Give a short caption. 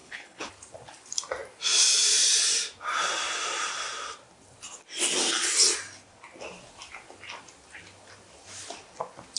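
Close-miked eating sounds: a man chewing.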